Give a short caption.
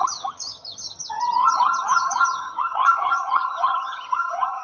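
Zebra calling: fast runs of high, yelping barks.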